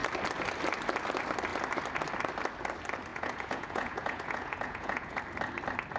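Audience applauding, a dense patter of many hands clapping that starts all at once and thins out, ending just before the end.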